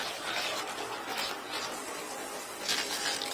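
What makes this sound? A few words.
spoon stirring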